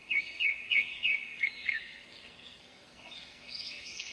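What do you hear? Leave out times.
Budgerigars chattering and warbling: a continuous run of quick chirps.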